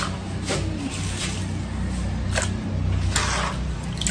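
Metal spoon stirring sugar and water in a metal pan to dissolve the sugar, with soft scrapes and a few light clinks against the pan, the sharpest clink near the end. A steady low hum runs underneath.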